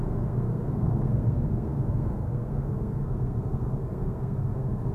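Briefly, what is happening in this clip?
A car driving on an open road, heard from inside the cabin.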